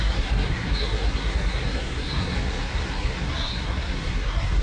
all the mornings of the ... - may 31 2013 fri